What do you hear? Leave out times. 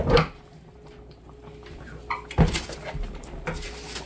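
Kitchen clatter.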